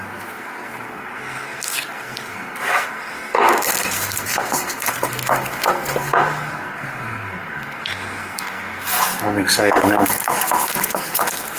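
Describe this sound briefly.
Wooden rolling pin rolled and pressed over giant isopod legs on a wooden cutting board, cracking and flattening the shells to squeeze the meat out.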